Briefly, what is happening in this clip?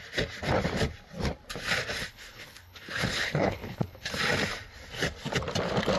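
Irregular scraping and crunching of sand and gravel, with several louder scrapes spread through.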